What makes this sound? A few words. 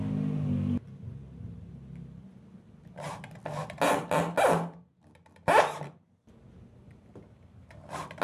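electric drill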